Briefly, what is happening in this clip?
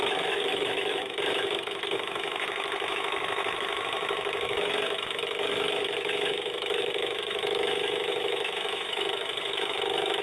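Electric-motor-driven branch chipper running and chewing up branches fed into its chute, a steady mechanical din broken by irregular cracking and splintering of wood that surges louder as branches are bitten off.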